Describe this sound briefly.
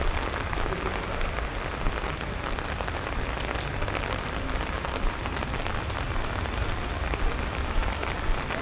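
Heavy rain falling on a wet street and pavement.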